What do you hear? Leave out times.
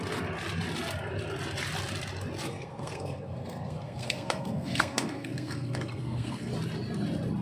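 Plastic bags of catfish fry being handled in the water.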